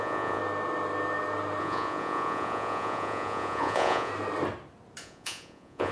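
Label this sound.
coffee machine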